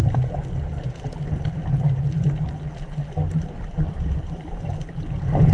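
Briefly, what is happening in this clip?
Muffled underwater recording on a coral reef: a steady low rumble.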